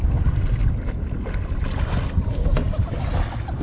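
Wind rumbling on the microphone of a kayak-mounted camera, with water splashing and lapping around the kayak; the splashing swells briefly about halfway through and again near the end.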